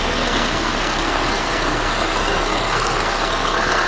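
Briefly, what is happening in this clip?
Crane engine running steadily.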